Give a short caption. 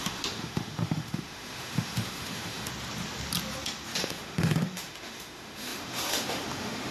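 Scattered light clicks and knocks of plastic and metal as the plastic glass carrier and its cable are handled on a steel car window-regulator rail.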